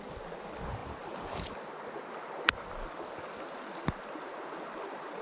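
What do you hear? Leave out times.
A small rocky stream runs steadily, with a few short sharp clicks and knocks over it.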